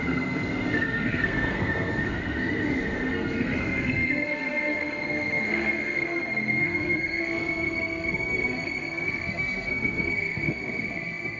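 Passenger train coaches rolling along the platform, their steel wheels squealing on the rails in a steady high-pitched tone. A low rumble drops away about four and a half seconds in while the squeal carries on.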